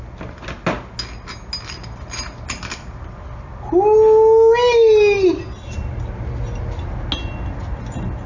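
A cat meowing once, a long call about three and a half seconds in that rises a little in pitch and then falls away. Before it, light metal clinks of tool parts being handled.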